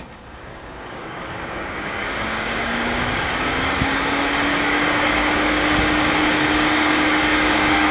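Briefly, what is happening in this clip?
Hot air rework station blowing through its nozzle to desolder a small chip from a laptop motherboard.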